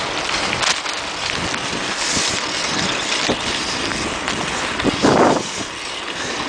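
Wind rushing over the microphone of a camera carried on a moving bicycle, with the bike's rolling and rattling over asphalt. Scattered sharp clicks and knocks, with a louder gust of rush about five seconds in.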